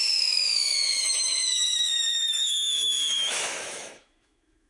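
Funke Tornado-Wirbel whistling firework lit with a sharp pop, then one loud high whistle that falls steadily in pitch for about three and a half seconds and ends in a short hiss of sparks. It burns out on the ground instead of lifting off: a failed launch.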